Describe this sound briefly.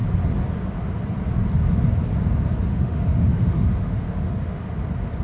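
Strong wind buffeting the nest cam's microphone: a low rumble that swells and eases in gusts.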